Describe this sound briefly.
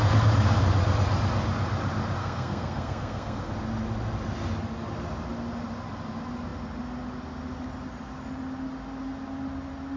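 Class 70 diesel-electric locomotive's GE PowerHaul V16 engine running as it approaches, passes close by and draws away.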